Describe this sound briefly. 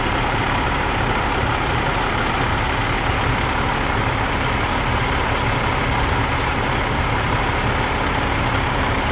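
International DT466E inline-six diesel engine of a 1998 International truck running steadily while it powers the hydraulics that raise the conveyor boom.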